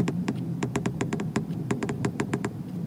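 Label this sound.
stylus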